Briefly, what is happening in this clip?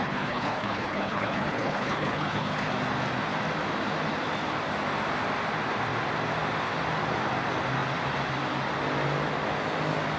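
Concrete mixer trucks' diesel engines running with their drums turning: a steady, loud machinery noise.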